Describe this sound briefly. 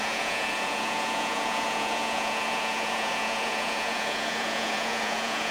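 Handheld hair dryer running steadily, a constant rush of air with a low steady hum, blowing on wet brush-on paint to dry it.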